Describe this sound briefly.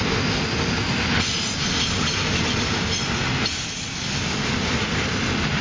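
CSX double-stack intermodal train rolling past: a steady rumble and rattle of the wheels and cars on the rails, with faint high wheel squeals coming and going.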